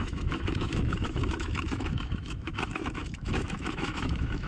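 Wild oysters clattering and scraping against each other and the chicken-wire as they are tipped out of a bucket into a wire trap, many quick knocks, over a low rumble of wind on the microphone.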